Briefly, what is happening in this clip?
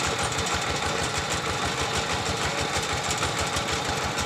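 Two-wheel walking tractor's single-cylinder diesel engine running steadily as the tractor is driven along, a fast, even beat without change.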